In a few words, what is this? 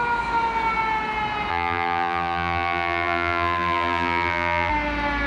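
siren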